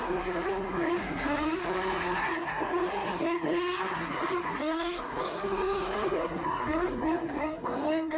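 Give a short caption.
Ford Mustang doing donuts.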